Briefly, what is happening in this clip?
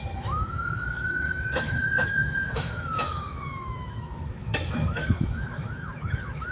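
A siren wailing, its pitch sliding down, back up and slowly down again.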